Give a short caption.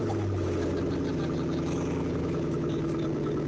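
Roush 427R Mustang's V8 starting up through its exhaust: it catches suddenly and loudly with a brief flare in revs.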